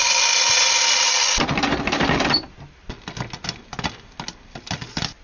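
A loud steady hiss for the first two and a half seconds, then popcorn kernels popping in a covered stovetop pan: a run of sharp pops, several a second, starting about three seconds in.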